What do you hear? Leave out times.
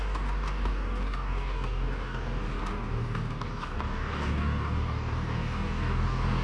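Hooves of several horses clip-clopping on a paved street at a walk, many overlapping strikes throughout, over a steady low rumble.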